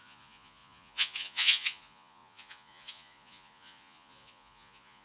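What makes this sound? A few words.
pencil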